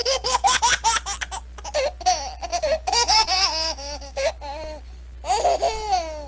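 High-pitched laughter: a rapid run of short "ha" bursts, then longer drawn-out laughs that rise and fall in pitch, over a low steady hum.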